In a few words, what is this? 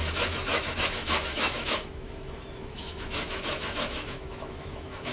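grater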